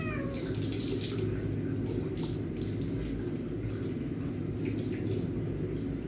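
Bath tap running steadily and splashing onto a long-haired white cat as it is washed. The cat meows once right at the start.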